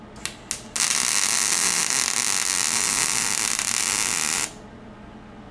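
Wire-feed welder arc: two brief sputtering strikes, then a steady crackling hiss for about four seconds as a washer is welded onto a bolt head, cutting off abruptly.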